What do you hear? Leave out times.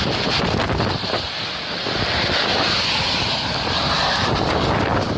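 Storm wind buffeting a phone's microphone in strong gusts, a rushing noise with a deep rumble.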